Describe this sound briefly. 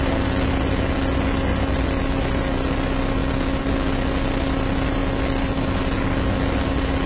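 Steady hiss with a constant hum and no speech: room tone.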